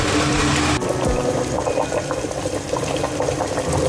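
Chorba simmering in a pot, bubbles popping at the surface in small irregular blips. A steady hum and hiss cuts off suddenly about a second in.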